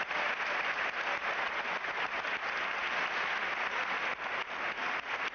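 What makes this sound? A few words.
audience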